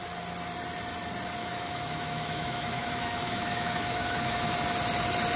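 Bridgeport-type CNC mill's carbide-insert face mill (Iscar APKT inserts) cutting a light cleanup pass of 3 or 4 thousandths on a 4140 heat-treated steel shaft. It runs as a steady hiss with a constant whine, growing gradually louder.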